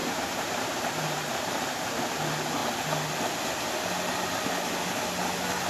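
Steady rush of a small river's water pouring over rocks in shallow rapids and a little cascade, a constant even hiss.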